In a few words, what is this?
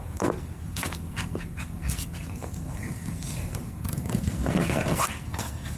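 rustling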